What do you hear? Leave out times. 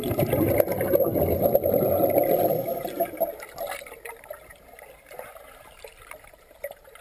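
Muffled underwater rushing and bubbling of swimming-pool water stirred by swimmers, heard with the microphone submerged.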